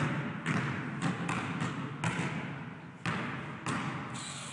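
A basketball being dribbled: a string of sharp bounces off a hard court, about every half second.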